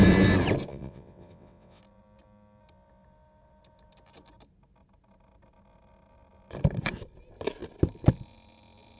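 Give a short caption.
RC model plane's motor and propeller running with a whine that glides up and down in pitch.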